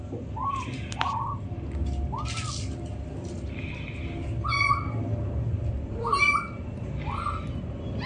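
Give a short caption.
Kittens mewing.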